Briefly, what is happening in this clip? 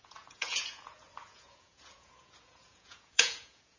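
Metal fork clinking and scraping against a plate while eating salad: an uneven scatter of small clicks.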